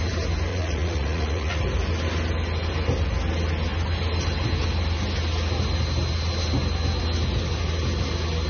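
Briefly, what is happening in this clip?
Steady low drone and rumble of a railroad turntable turning with a steam locomotive on it, unchanging throughout.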